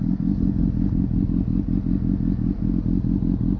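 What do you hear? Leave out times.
Honda CBR600RR's inline-four engine running steadily at low revs.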